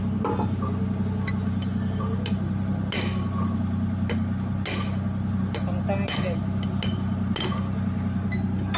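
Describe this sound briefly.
Hand hammer striking a steel rod set against the pinion of a DA64V differential carrier to drive the pinion gear out: a dozen or so sharp metallic blows at irregular intervals, some ringing briefly, over a steady low hum.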